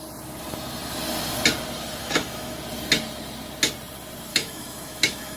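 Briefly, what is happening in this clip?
Small crawler tractor working out in a flooded rice paddy, its engine a steady distant drone.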